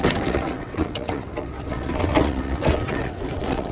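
Loaded metal store cart rolling over rough, gritty concrete, its wheels and frame rattling in a continuous irregular clatter.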